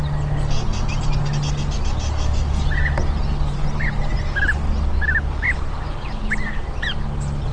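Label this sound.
bee-eater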